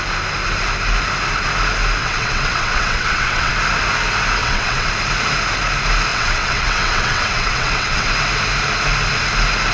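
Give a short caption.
Steady wind rush over a motorcycle-mounted microphone at cruising speed, with the motorcycle's engine droning underneath.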